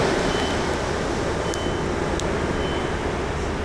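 Steady outdoor background noise with a low rumble. A faint high beep repeats about once a second, and two sharp clicks come about halfway through.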